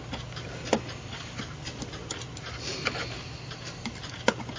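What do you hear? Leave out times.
Irregular small metallic clicks and taps as brass clock-movement parts and hand tools are handled during reassembly, over a steady low hum.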